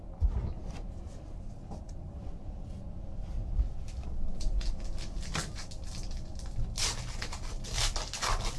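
Foil trading-card pack wrapper being handled and torn open by hand, crinkling and tearing, with two louder crinkling rips near the end.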